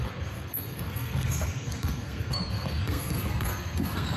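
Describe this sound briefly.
A basketball bouncing on a hardwood gym floor in an irregular dribble, each bounce echoing in the large hall.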